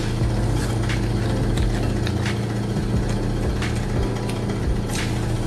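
Close-up eating sounds: a person chewing fried tofu, with scattered wet mouth clicks, over a steady low hum.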